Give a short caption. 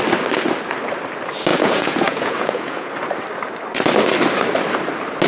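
Fireworks going off.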